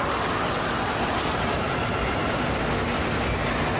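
Steady rush of running water, from sheets of water pouring into a water slide's exit run and from splash-pad fountains spraying.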